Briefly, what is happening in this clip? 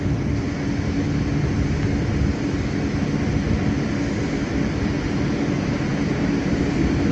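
Koleje Mazowieckie double-deck push-pull train, hauled by an EU47 electric locomotive, rolling into the platform and braking to a stop.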